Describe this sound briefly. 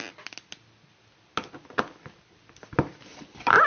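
Small clear plastic figure parts and packaging handled by hand: scattered light clicks and taps.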